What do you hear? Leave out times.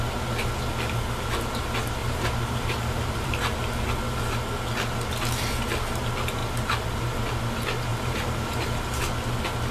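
Close-up eating sounds: chewing and slurping of zucchini noodles, with many short scattered clicks and crinkles, over a steady low hum.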